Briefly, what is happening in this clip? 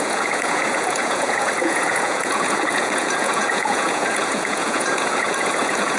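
Underwater ambient sound of a shallow coral reef: a steady hiss scattered with fine crackling clicks.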